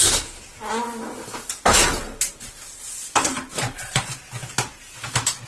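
Knocks and clatter of the plastic lid being handled and fitted onto the mixing bowl of a Monsieur Cuisine Connect kitchen machine, with a sharp knock about two seconds in and several lighter clicks after.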